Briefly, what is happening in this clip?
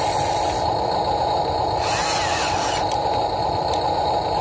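Electric motors of a Huina RC excavator whining as it works its boom and arm. A lower motor note rises, holds and falls away several times.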